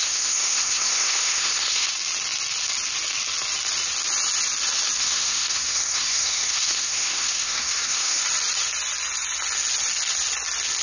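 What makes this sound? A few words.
frying steak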